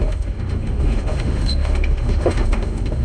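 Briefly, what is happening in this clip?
Doosan DX55 mini excavator's diesel engine running steadily, heard from inside the cab, with a few short high clicks scattered through it.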